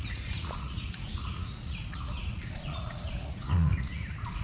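Small birds chirping and twittering throughout, with one short, loud, low grunt-like sound near the end.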